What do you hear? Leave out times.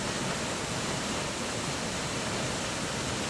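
Large waterfall plunging into its pool: a loud, steady rush of falling water.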